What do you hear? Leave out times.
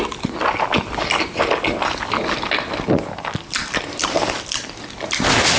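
Close-miked mouth sounds of a person biting and chewing whole-wheat bread with honey.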